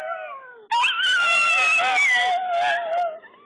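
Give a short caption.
Chinese crested powder puff dog howling.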